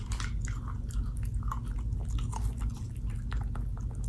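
A young dachshund chewing and crunching a dog treat: a run of small, irregular crunches and clicks.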